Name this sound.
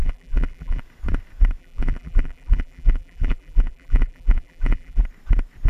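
footsteps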